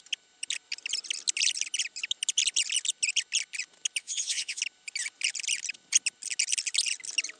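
Fast-forwarded soundtrack: rapid, high-pitched squeaky chatter, like voices sped up many times over.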